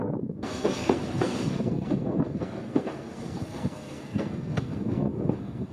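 JR Shikoku 8600 series electric express train running along the station tracks, its wheels clattering over rail joints and points in a string of knocks. A brief steady tone sounds near the end.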